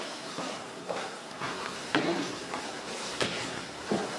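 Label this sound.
footsteps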